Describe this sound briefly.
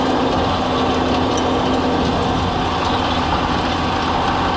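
Tractor diesel engine working under load, pulling a power harrow and seed drill through the field.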